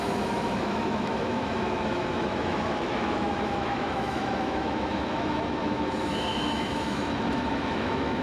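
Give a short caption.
Electric S-Bahn train running with a steady motor whine over the noise of the wheels.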